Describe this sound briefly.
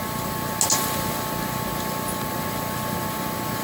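Computer mouse buttons clicking.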